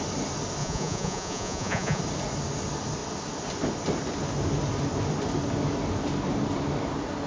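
Steady hum and hiss of a London Underground District line D Stock carriage standing at a platform, its onboard equipment running, with a few faint clicks.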